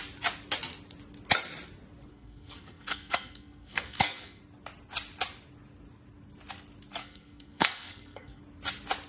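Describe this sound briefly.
Toy shell-ejecting pistol being worked by hand: sharp plastic clacks of the slide being racked and the gun snapping, often in quick pairs, at irregular intervals, as it ejects plastic shell cases.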